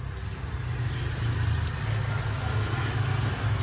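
Low, steady rumble of an idling engine, getting slightly louder toward the end.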